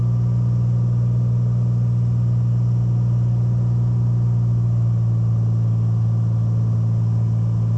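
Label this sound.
aircraft engine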